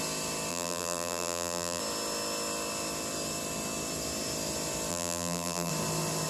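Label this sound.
pressure washer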